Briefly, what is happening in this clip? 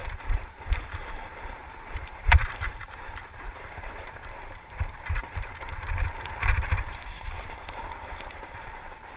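Mountain bike ridden over a snowy, leaf-covered trail: steady tyre and ride noise with uneven low thumps, and a few sharp knocks from bumps.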